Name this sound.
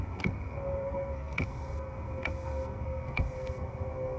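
pliers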